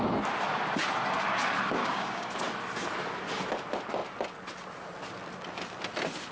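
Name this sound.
car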